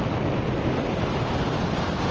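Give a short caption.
Steady, loud rushing noise of flight: airflow and wind buffeting the microphone, unchanging throughout.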